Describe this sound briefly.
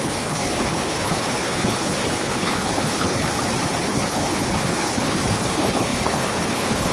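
Water rushing steadily through a breach opened in a beaver dam, pouring down over the sticks and mud into the channel below as the pond drains.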